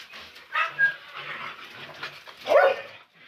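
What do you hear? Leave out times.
Several excited dogs giving short barks and yelps.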